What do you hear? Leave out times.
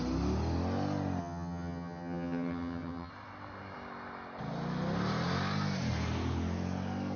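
2014 Jeep Grand Cherokee SRT's 6.4-litre HEMI V8 through a Magnaflow stainless steel exhaust, accelerating by in two passes, its pitch rising and falling, with a quieter stretch between.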